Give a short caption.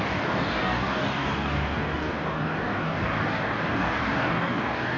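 Street traffic with the low, steady running of a double-decker bus's diesel engine.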